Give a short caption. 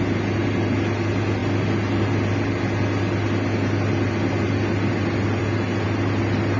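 Steady low drone of a vehicle's engine and tyres heard from inside the cabin while cruising at highway speed.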